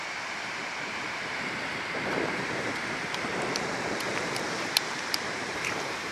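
Steady rushing wash of sea surf breaking on a sandy beach.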